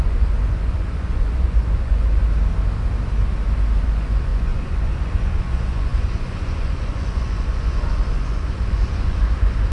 Brussels, Ixelles Cemetery - Cimetière dIxelles.